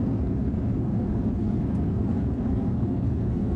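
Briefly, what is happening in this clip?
Steady low rumble inside the cabin of an Airbus A340-300 taxiing, its four CFM56 engines at low taxi power.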